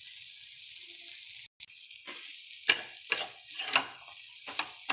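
Rice being stirred into sizzling tomato masala in a stainless steel kadai. A steady sizzle runs throughout, and after about two seconds a steel spatula starts scraping and turning against the pan in repeated strokes, about two a second.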